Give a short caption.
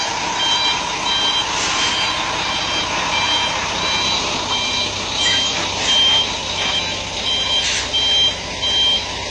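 A heavy truck's reversing beeper sounding a steady run of short, evenly repeated high beeps over the low, steady running of its engine as the B-double backs up.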